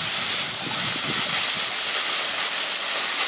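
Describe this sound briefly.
Shallow stream running over rocks, a steady sound of flowing water, with hands splashing in it as a gutted fish is rinsed.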